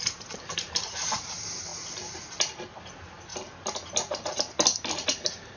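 Brass clock movement being handled and set onto metal support posts: irregular light metallic clicks and clinks with brief scraping, the loudest cluster near the end.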